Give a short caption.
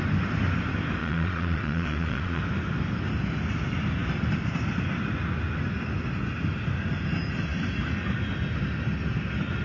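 Freight train's gondola cars rolling past, a steady noise of steel wheels running on the rails.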